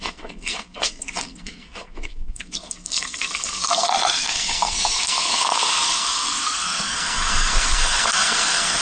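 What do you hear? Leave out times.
Close-miked crunchy chewing of crisp fried chicken nuggets and pickled radish cubes, a dense run of sharp crunches.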